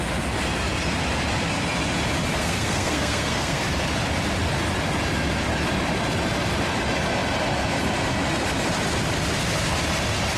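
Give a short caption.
Freight train of covered hoppers and boxcars rolling past, its steel wheels running on the rails in a steady, loud noise that does not let up.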